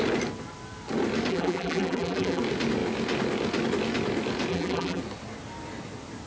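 Electric hospital bed motor running as the bed is raised or lowered: a steady hum with faint regular clicks about twice a second, lasting about four seconds after a short knock near the start.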